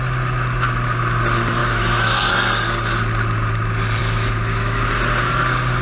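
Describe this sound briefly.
Spec Racer Ford race car engine running hard at speed. Its pitch holds.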